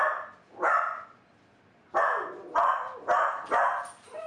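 A dog barking: two barks, a pause of about a second, then four quicker barks, and a short rising whine near the end.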